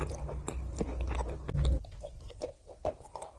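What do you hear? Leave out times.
Close-up crunching and chewing of a dry block of edible clay dipped in wet clay paste: sharp crunches as pieces are bitten off, with wet chewing between them.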